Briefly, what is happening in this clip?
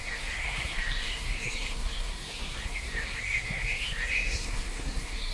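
Dawn chorus: several songbirds singing at once, a dense run of overlapping chirps, trills and warbles, over a steady low background hum.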